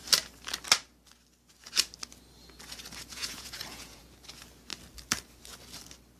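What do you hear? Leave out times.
Parcel packaging of white foam sheet and plastic being pulled open and unwrapped by hand, crinkling and tearing.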